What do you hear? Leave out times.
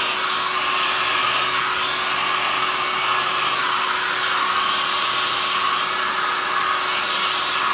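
Small handheld hair dryer running steadily, blowing wet acrylic paint across a canvas.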